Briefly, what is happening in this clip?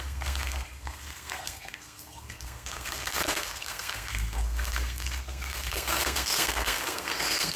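Plastic mailer bag crinkling and rustling as it is handled and cut open with scissors; the noise comes and goes, with quieter spells between handlings.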